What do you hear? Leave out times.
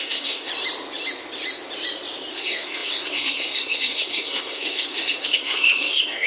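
A dense chorus of small songbirds, many overlapping high chirps and quick rising and falling notes, running on without a break.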